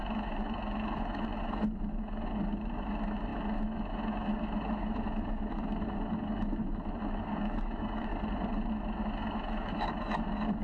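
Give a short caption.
A 50cc four-stroke motorized bicycle engine running at a steady speed under way, a constant drone.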